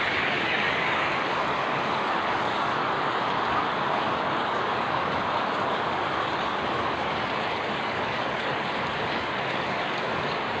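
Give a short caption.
Heavy rain pouring steadily onto a concrete yard, a dense, even hiss.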